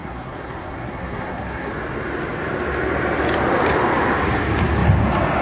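A car passing on the road, its noise swelling to a peak about three and a half seconds in and then fading. A single sharp knock comes about four and a half seconds in.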